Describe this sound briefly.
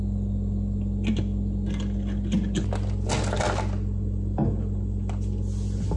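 Kitchen handling noises.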